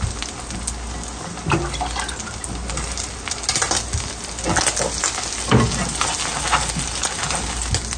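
Water poured from a bottle into a pan, while a vegetable-and-egg pancake sizzles in oil in a second pan. A metal spatula knocks and scrapes against the frying pan several times in the middle of the stretch.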